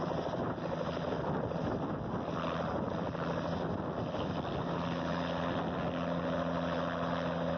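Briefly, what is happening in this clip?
Two-bladed light helicopter running close by as it hovers just above the ground, a steady engine note under the beat of the rotor.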